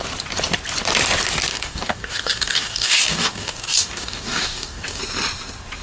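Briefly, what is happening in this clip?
Eatz Hot & Spicy potato chips being crunched and chewed.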